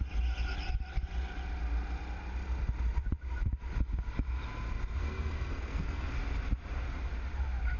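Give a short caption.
Go-kart engine running at speed, heard from on board, its pitch dropping and climbing again as the kart slows for corners and accelerates out, over a heavy rumble of wind and vibration on the camera.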